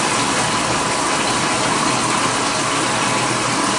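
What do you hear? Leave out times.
Bosch WAB28220 washing machine taking in water.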